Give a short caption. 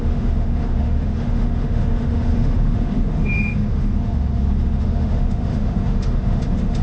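Race car engine idling, heard from inside the cabin.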